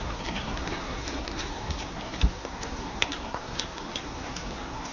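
Shih Tzu chewing a duck jerky treat: soft, scattered clicks and crunches, with one louder thump about two and a half seconds in.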